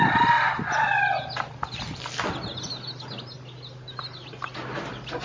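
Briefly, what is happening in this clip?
Newly hatched chicks peeping in a constant stream of high chirps.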